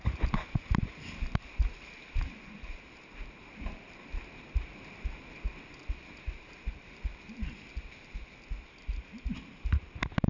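Sea water sloshing and gurgling inside a sea cave, with irregular dull thumps and knocks of water against the action camera, bunched about half a second in and again near the end.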